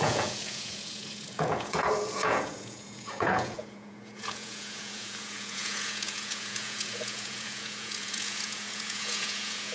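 Crepe batter sizzling in a hot frying pan, with a few sharp scrapes and knocks of a spatula against the pan in the first few seconds, then a steady soft sizzle.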